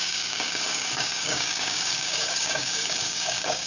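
Cubes of desalted carne seca (dried salted beef) sizzling steadily as they fry in a little oil in a pot, with faint scattered clicks from a silicone spatula stirring them.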